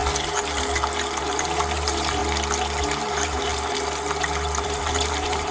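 Cold tap water running into a pot of sushi rice while the rice is swished by hand to rinse off the starch, a steady rush of water with many small splashes.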